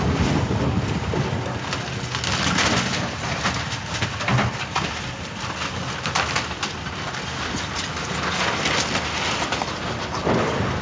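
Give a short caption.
John Deere 210G excavator's diesel engine running while its bucket and thumb tear into a building, with repeated irregular crashes and cracking of timber and brick debris breaking and falling.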